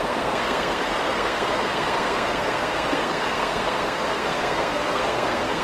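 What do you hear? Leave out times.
Steady, even rushing noise with no distinct sounds standing out.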